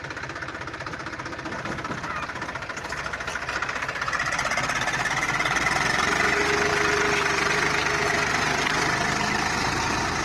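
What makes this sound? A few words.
tractor engine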